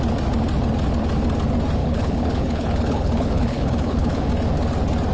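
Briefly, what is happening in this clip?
Six-cylinder locomotive diesel engine running steadily at idle, on a test run after experimental piston rings were fitted.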